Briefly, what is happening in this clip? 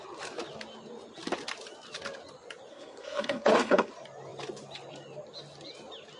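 Pieces of firewood knocking against one another as they are stacked into a charcoal kiln.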